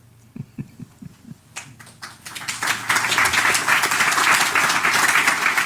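Audience applause: a few claps about two seconds in, swelling quickly to full, steady applause.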